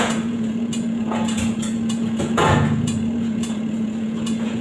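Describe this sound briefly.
Steady kitchen hum with three sharp knocks.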